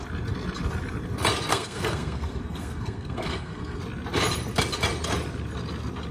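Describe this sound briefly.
Hydraulic breaker on a SANY excavator hammering rock, in several short bursts of rapid blows, over the steady running of the excavator's engine.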